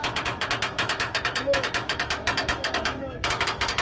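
Iron frame of a watermelon cart beaten by hand with a small hard striker: fast, even metallic clacks, about nine a second, with a short break near the end before the beat picks up again.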